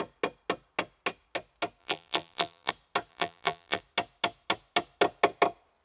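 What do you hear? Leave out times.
Hammering on a log bunk-bed frame.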